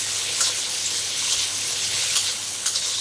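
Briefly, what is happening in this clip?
Cubes of pork belly sizzling in hot oil in a wok, with a spatula scraping and clacking against the pan as they are stirred.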